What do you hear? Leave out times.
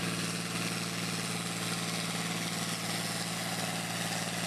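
John Deere diesel farm tractor engine running hard under load while pulling a weight-transfer sled.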